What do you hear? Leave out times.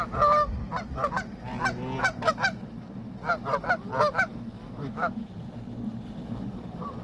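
Canada geese honking.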